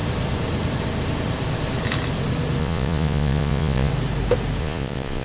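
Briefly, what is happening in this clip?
Semi-truck's diesel engine running at low speed, heard from inside the cab, with a few faint clicks.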